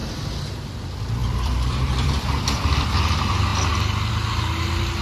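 Steady low rumble of motor traffic on the road, growing a little louder about a second in.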